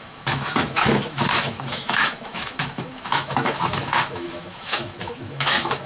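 Irregular plastic clicks and knocks from a Sony Vaio laptop's case being handled, turned over and set down on a work mat, with hands pressing along the bottom cover. The two loudest knocks come about two and four seconds in.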